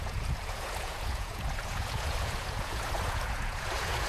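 Small waves lapping and splashing at the shoreline over wet eelgrass: a steady watery wash with a low, uneven rumble underneath.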